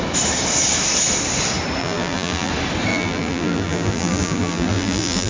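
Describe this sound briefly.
Engineering-train wagons loaded with concrete sleepers rolling past: a steady rumble and clatter of wheels on rail.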